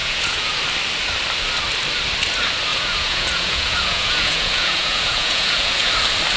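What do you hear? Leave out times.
Steady rushing hiss of water from a rocky stream and the waterfall ahead.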